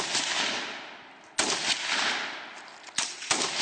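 Semi-automatic AR-15 rifle in .223 firing single shots, each followed by a long echoing decay: three shots about a second and a half apart, then a fourth quickly after the third.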